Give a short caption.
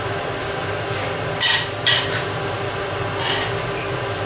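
A metal saucepan and a spoon knocking and clinking as sweetcorn is spooned out of the pan onto a plate.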